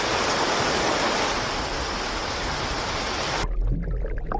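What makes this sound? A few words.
ambient noise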